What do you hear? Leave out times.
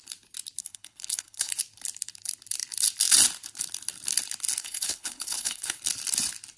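Pokémon card booster pack's foil wrapper being torn open and crinkled.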